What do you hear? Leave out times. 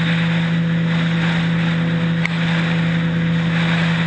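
Motorboat engine running steadily as the boat travels across the lake, a constant hum under the rush of wind and water.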